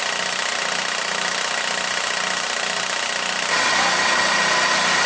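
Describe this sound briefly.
A plastic-film heat perforation machine running steadily. It makes a continuous mechanical hum with a fast, even pulsing as its pin head perforates the film without stopping.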